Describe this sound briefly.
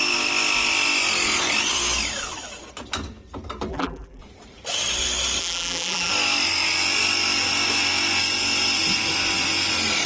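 Press tool crimping copper press fittings: its motor whines in three separate press cycles, the first one short. Each cycle's whine drops in pitch as the jaws close on the fitting and ends in a quick swoop.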